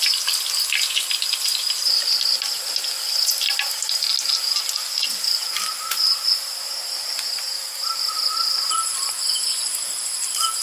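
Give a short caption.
Betel-leaf-wrapped minced pork rolls frying in oil in a wok: a dense sizzle with clicks of chopsticks turning the rolls.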